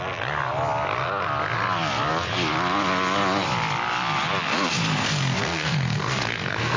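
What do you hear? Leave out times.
Motocross bike engine revving hard and backing off over and over.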